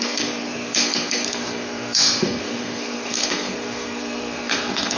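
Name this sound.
hand tools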